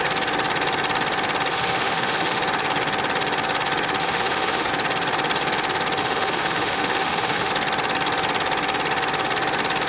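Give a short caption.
8mm film projector running: a steady mechanical whir with a constant tone in it and no change in level.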